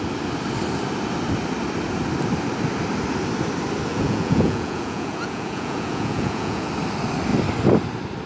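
Ocean surf breaking and washing up a sandy beach, a steady rushing, with wind buffeting the microphone in gusts, the strongest about four and seven and a half seconds in.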